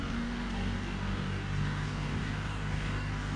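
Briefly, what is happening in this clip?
New Holland T2420 compact tractor's diesel engine running steadily as the tractor is manoeuvred to hitch up a mower.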